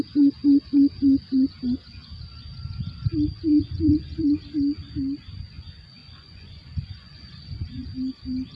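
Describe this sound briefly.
Greater coucal calling.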